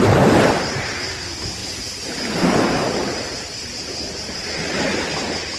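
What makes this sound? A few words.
sea waves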